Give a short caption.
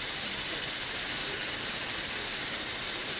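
Lego Technic electric motor running a plastic gear train, a steady high whirr with a faint whine.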